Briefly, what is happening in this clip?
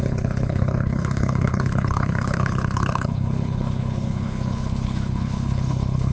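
A corded electric drill bores through a spot weld on car sheet metal.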